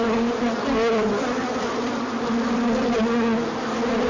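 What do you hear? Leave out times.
Many honey bees buzzing at a hive: a steady, dense hum whose pitch wavers slightly, with no break.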